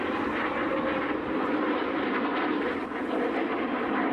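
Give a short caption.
Jet aircraft flying over, the Boeing KC-46 tanker.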